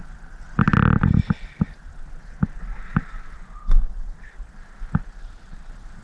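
Handling noise from unhooking a small sunfish held in the hand: scattered sharp clicks and knocks, with a louder, quick flurry of knocks about half a second in.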